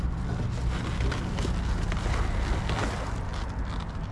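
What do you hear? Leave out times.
Footsteps on a concrete walkway over a low, uneven rumble on a body-worn camera's microphone.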